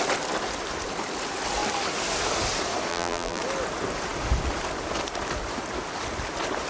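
Steady hiss of wind and choppy sea, with wind buffeting the microphone in low gusts, most strongly about four seconds in.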